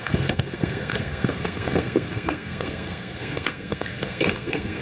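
A doll's cardboard box and its packaging being handled: irregular sharp clicks and crinkles, about one loud one a second with smaller ones between.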